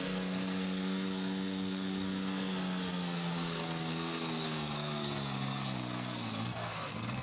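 A 6,000 lb super stock pulling tractor's engine running hard under load down the track. Its pitch holds, then falls steadily over several seconds as the sled bogs it down. Near the end it dips briefly and settles into a lower steady drone.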